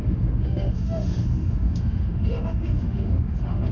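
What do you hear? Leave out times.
Steady low road and engine rumble inside a moving car's cabin, with a woman's voice talking faintly over it.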